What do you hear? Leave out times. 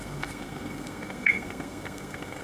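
Samsung Galaxy SL smartphone's touchscreen click sounds as its screen is tapped.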